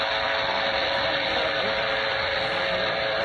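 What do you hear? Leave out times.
Homemade mini airboat's engine and caged air propeller running steadily: a continuous drone with a steady hum, easing slightly quieter as the boat moves off across the water.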